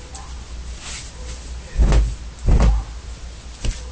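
Rustling and brushing of a plush dog garment with a sherpa lining being pulled right side out through its armholes, with two louder soft thumps about two seconds in.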